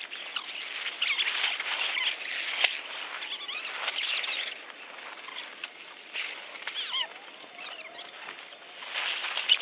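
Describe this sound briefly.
Footsteps crunching and rustling through dry fallen leaves, in irregular stretches.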